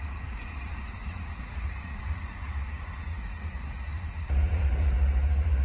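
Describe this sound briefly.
Freight wagons rolling along the rails with a steady rumble.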